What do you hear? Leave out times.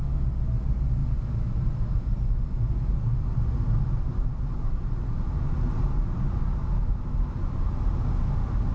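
A car driving, heard from inside the cabin: a steady low rumble of engine and tyres.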